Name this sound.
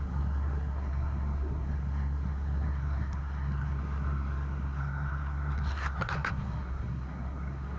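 tractor engine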